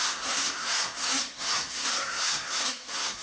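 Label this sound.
saw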